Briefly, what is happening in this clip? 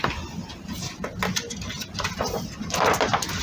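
Pages of a hardcover picture book being turned by hand.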